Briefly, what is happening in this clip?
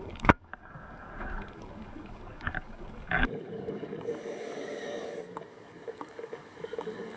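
Underwater sound of a scuba diver: regulator breathing with bursts of exhaled bubbles, over a steady hum, with occasional sharp clicks.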